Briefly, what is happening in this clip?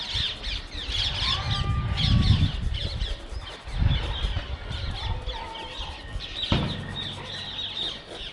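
Many small birds chirping continuously.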